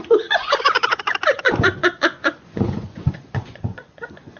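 Women laughing hard in rapid, high-pitched bursts, trailing off into quieter breathy laughs near the end.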